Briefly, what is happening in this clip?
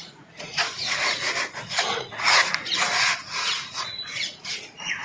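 Fingers rubbing and pressing a loose soil and cocopeat mix in a plastic pot.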